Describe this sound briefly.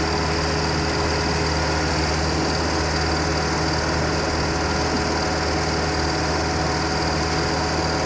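Engine of the machine powering a hydraulic auger bucket running steadily under load while the auger turns and pushes mulch out of its discharge tube.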